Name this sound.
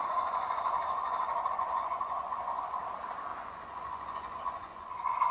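hiss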